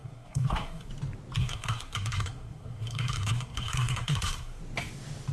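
Typing on a computer keyboard: irregular clusters of keystrokes, entering a login name and password at a terminal prompt.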